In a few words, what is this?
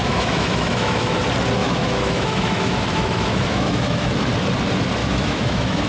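river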